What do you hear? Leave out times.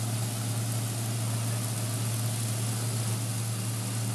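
Belt-driven dry coffee huller running steadily while dried coffee is fed through it: a continuous, unchanging low hum with a hiss above it.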